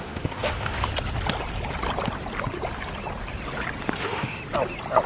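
Water washing steadily at the shore, with scattered short clicks and rustles from a snapper and fishing tackle being handled on the sand.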